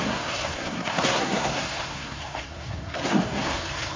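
Pond water splashing and sloshing as a man works the water with his hands and a cast net from a plank, starting suddenly with heavier splashes about a second in and again just after three seconds.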